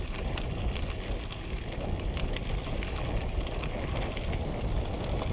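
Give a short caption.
Wind rushing over the microphone while a loaded bikepacking bicycle is ridden, with a steady low rumble and scattered light clicks and rattles.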